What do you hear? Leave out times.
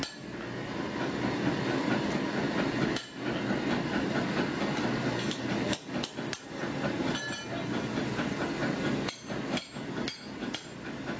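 Hand hammer striking a steel brick-trowel blade on a small steel anvil block.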